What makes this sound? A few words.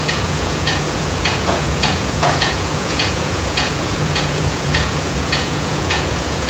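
clock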